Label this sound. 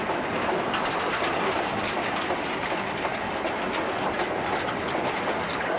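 freight train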